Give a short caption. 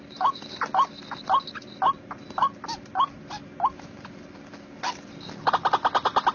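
White-breasted waterhen calling.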